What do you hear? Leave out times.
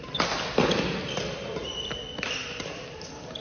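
Badminton doubles rally on a wooden indoor court: rackets striking the shuttlecock in sharp clicks, and sneakers squeaking on the floor in short high squeals.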